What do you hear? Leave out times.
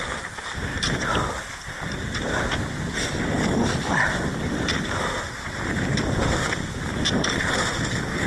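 Cross-country skis sliding in a groomed classic track, with repeated scraping bursts from strides and pole plants, over wind noise on the microphone.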